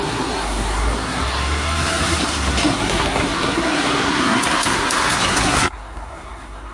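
Road traffic moving over the level crossing once the barriers are up: cars and heavier vehicles passing with a steady rumble and a faint engine hum. The sound drops to a quiet background about five and a half seconds in.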